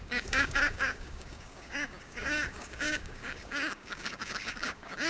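A flock of domestic ducks quacking in alarm, a string of short quacks again and again, louder near the end, as they scatter from a chasing puppy.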